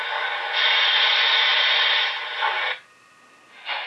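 HO scale model steam locomotive's motor and drive gears whirring steadily with the decoder sound muted. It gets louder under a second in and cuts off suddenly about three seconds in, then whirs again briefly near the end.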